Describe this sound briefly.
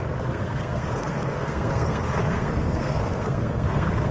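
Wind buffeting the microphone over harbour water, with a steady low rumble and the wash of the sea.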